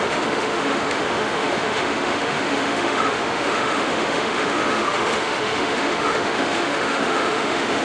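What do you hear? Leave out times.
HO-scale model trains running steadily around the layout's track: the even rolling noise of their wheels and small motors.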